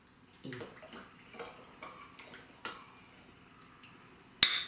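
Metal measuring spoon scooping salt and stirring it into a glass bowl of water: a string of soft clinks and small splashes, then a sharp clink of the spoon on glass near the end.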